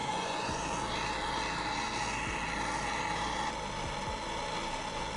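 Handheld gas torch burning steadily, a continuous hissing rush with a steady whistling note, as its flame heats an aluminum supercharger gearbox housing to free a stuck bearing race.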